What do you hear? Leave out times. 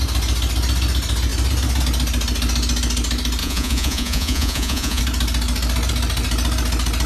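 Freshly rebuilt Norton Commando's air-cooled parallel-twin engine running steadily on its first start after the rebuild.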